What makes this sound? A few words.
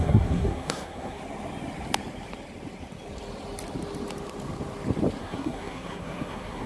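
wind noise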